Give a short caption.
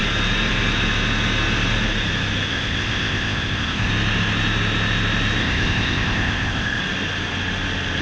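Rotax 912 iS Sport four-cylinder engine and propeller of an F6 Hydran amphibious light aircraft in cruise flight, heard from inside the cabin as a steady drone. The low engine note steps slightly up and down in pitch a few times.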